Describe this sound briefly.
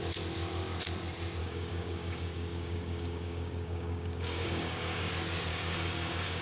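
Background chainsaw engines droning steadily.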